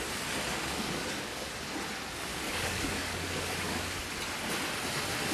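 Steady rushing outdoor ambient noise that swells and eases slightly, with a faint low hum for a second or so about two and a half seconds in.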